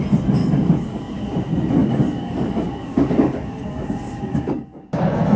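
Running noise heard inside a moving passenger train: the steady sound of wheels on rails with a faint high whine. It cuts out briefly about four and a half seconds in, then resumes.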